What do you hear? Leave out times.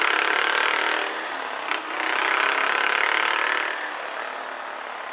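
Traffic passing close by.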